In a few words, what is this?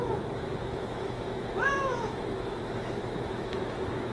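cat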